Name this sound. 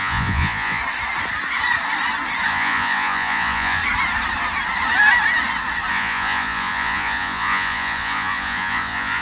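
goose flock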